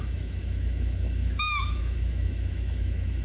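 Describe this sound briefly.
Rubber squeaky dog toy squeaking in short bursts as a dog bites down on it.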